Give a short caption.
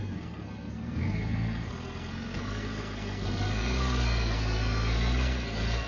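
A vehicle engine running.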